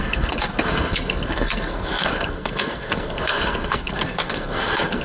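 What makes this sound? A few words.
trekking poles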